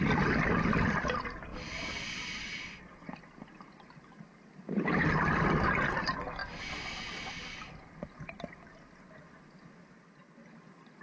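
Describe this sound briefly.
Scuba diver breathing through a regulator underwater.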